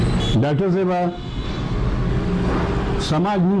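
A man speaking in two short phrases, one near the start and one near the end, over a steady rushing background noise that fills the gap between them.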